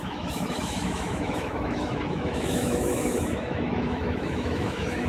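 John Deere 5050 D tractor's three-cylinder diesel engine idling steadily, with a brief hiss about three seconds in.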